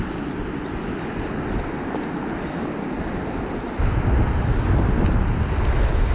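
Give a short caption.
Small sea waves breaking and washing over a rocky, weedy shore, a steady rushing of surf.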